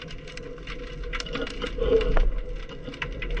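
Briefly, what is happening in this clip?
Underwater sound picked up by a speargun-mounted camera in its housing: a muffled steady rumble and hum, with many small clicks and knocks throughout.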